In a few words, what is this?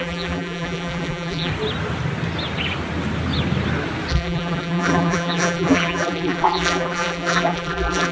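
bird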